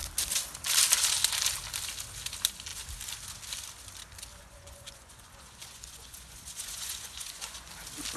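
Belgian Malinois pushing through dry grass and a heap of cut branches while searching for a thrown ball: rustling and crackling of twigs and vegetation, loudest in the first two seconds, then softer scattered rustles.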